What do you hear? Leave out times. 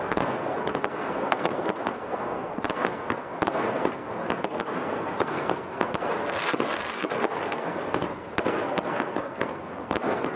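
Standard Fireworks multi-shot aerial cake firing a rapid, unbroken barrage: launches and bursts follow one another so closely that they overlap.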